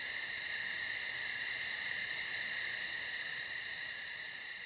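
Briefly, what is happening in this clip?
Night ambience: a steady, fast-pulsing chorus of night insects.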